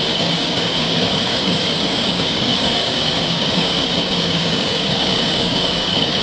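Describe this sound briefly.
Horizontal band sawmill running with its band blade cutting through a log: a steady high hiss over a motor hum.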